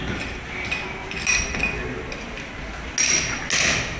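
Hammer striking a steel chisel to break out brickwork, each blow a sharp metallic clink with a bright ring. One lone strike comes a little before halfway, then from about three seconds in a steady run of blows about two a second.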